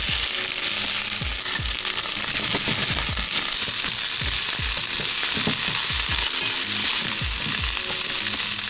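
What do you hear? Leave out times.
Broccolini and garlic sizzling steadily in hot oil in a frying pan as they are stirred with wooden chopsticks.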